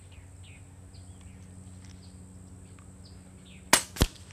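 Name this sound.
air rifle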